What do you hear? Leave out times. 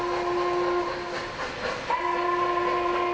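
O-gauge model train's sound system blowing a multi-tone chime whistle in long blasts.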